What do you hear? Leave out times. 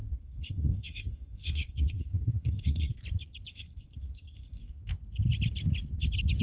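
Small songbirds chirping and twittering in quick runs of high notes, on and off throughout, with gusts of wind rumbling on the microphone.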